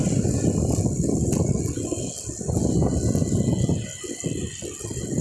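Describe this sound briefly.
Wind buffeting the microphone of a moving rider, a loud low rumble that swells and drops out irregularly, mixed with road and rattle noise.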